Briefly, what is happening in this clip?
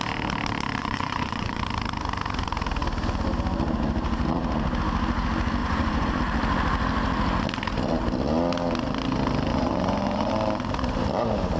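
CCM R30 supermoto's single-cylinder Suzuki engine pulling through the gears, its note rising in pitch several times with drops at the shifts.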